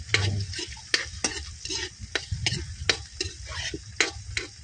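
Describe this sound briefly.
Garlic, onion, ginger and tomato sizzling in hot oil in a steel wok, with a metal ladle scraping and clicking against the pan in quick strokes.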